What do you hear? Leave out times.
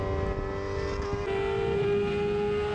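Sportbike engine running hard on a racetrack, heard from on board. Its pitch climbs and falls in long sweeps, with a few sudden dips at gear changes, over a steady rush of wind.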